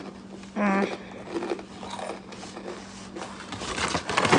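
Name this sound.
paper bag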